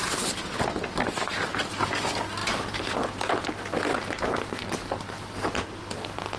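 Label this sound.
paper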